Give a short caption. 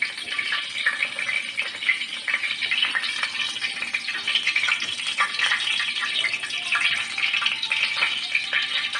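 Food frying in a pan over a gas burner: a steady crackling sizzle that slowly grows louder.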